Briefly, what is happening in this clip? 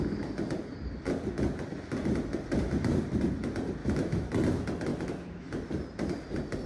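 Many aerial fireworks going off at once: a dense, unbroken run of bangs, thuds and crackling, with a few faint falling whistles.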